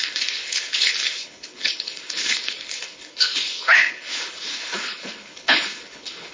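Crumpled Kinder egg foil wrappers crinkling and rustling as they are handled, with a short rising squeal about four seconds in and a thump near six seconds.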